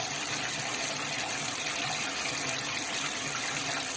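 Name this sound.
water tap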